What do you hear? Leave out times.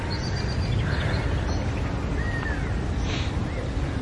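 Steady hiss of rain falling on a lake.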